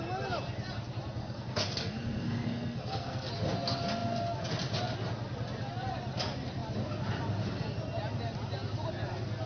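Diesel engine of a JCB backhoe loader running steadily under a crowd's voices, with a few sharp knocks.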